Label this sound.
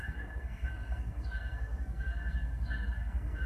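locomotive bell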